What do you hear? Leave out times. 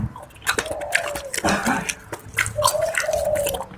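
A person chewing a mouthful of nasi padang eaten by hand, with many sharp wet lip-smacks and clicks. A few short pitched squeaky sounds come now and then.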